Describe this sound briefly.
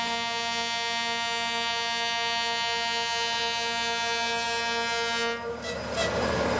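MÁV M62 two-stroke V12 diesel locomotive hauling a loaded ore train.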